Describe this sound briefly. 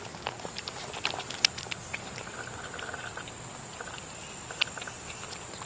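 A cat eating tuna from a small bowl close to the microphone.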